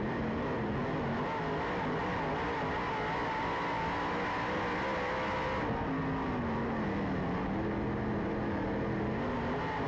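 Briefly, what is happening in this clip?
Dirt late model race car's V8 engine, heard from inside the cockpit at racing speed. It runs hard, and its pitch drops as the throttle is lifted into each corner.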